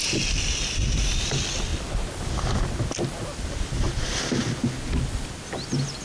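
Fishing reel whirring as line pays out during a cast, for about two seconds. Then faint knocks of gear against the kayak, and a short run of quick light clicks near the end.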